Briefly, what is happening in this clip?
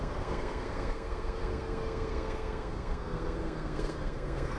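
Motorcycle engine running under way, with wind rushing over the microphone. Most of the time it holds a steady pitch.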